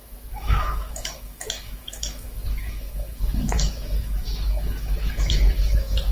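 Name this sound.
computer mouse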